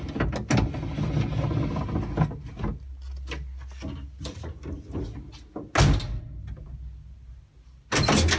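Hand work on a 1969 Camaro's door window hardware: clicks, light metal rattles and rustling, then one sharp, loud knock about five and a half seconds in and a short cluster of knocks near the end.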